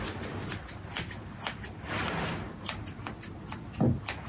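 Grooming scissors snipping a dog's leg fur: about a dozen quick, faint snips at an uneven pace.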